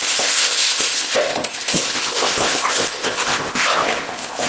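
Cardboard packaging and plastic wrap rustling and crinkling as toys are pulled out of their boxes, with scattered light knocks of the boxes being handled.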